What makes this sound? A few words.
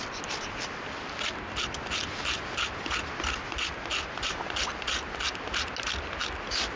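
knife on wood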